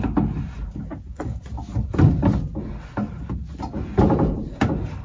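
Blue plastic whole-house water filter housing being handled and fitted back up onto its filter head by hand: scattered plastic knocks and scrapes, with a louder knock near the end.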